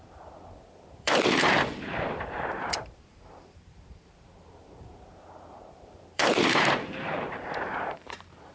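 Two shots from a Taurus Raging Bull .44 Magnum revolver, about five seconds apart. Each is a sharp blast followed by about a second and a half of echo dying away.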